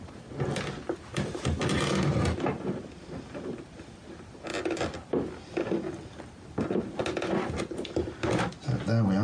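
Low, muttered speech in a small room, mixed with short clicks and rubbing of clear plastic tubing being worked into a port of an acrylic ant nest.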